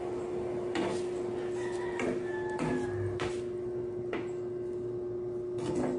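A metal cooking utensil knocking and scraping against a pan as it turns milkfish pieces in coconut milk: about seven separate short clinks at uneven intervals.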